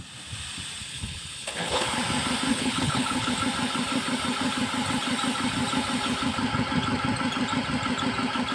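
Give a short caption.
Compressed air hissing out of an air compressor tank.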